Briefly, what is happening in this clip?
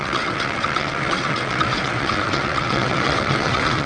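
Steady rolling noise of a fatbike being ridden, its tyres on the ground and wind on the action camera's microphone, with a faint regular ticking.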